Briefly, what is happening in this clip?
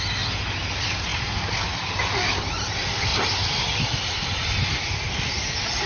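Electric RC off-road buggies racing on a dirt track, their motors whining faintly over tyre and track noise.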